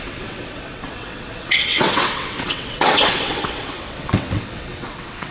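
Tennis ball being struck by rackets and bouncing on an indoor hard court: sharp pops echoing in a large hall, two close together about two seconds in, a loud one about three seconds in, and a duller thud a little after four seconds.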